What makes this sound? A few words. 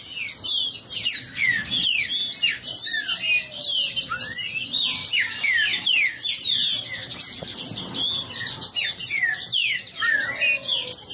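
songbird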